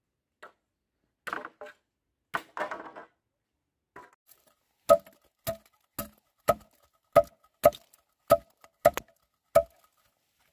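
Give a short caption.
A blade chopping into a wooden log: sharp strikes, each with a short metallic ring.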